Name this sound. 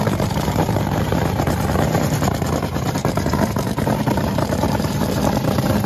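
dragster engine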